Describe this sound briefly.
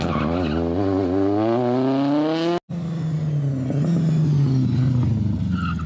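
Rally cars passing one after another, engines revving up and falling back through gear changes, with tyre squeal in the corners.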